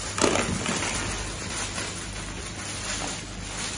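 Hollow plastic play balls tumbling from a crinkling plastic bag into a fabric ball pool, with one sharper knock about half a second in.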